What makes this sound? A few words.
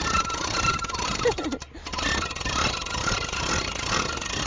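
mechanism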